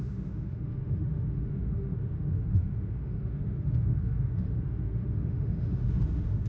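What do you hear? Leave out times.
Steady low rumble of a car being driven, engine and road noise heard from inside the cabin, with a few faint clicks.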